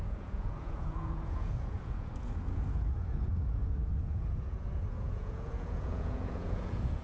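Diesel engine of a vintage double-decker bus pulling away from a stop and accelerating, with a deep, steady rumble and a faint rising whine as it gathers speed.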